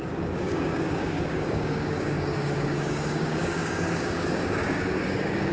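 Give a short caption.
Snowmobile engines running while the sleds ride along a snowy trail, their pitch rising and falling with the throttle.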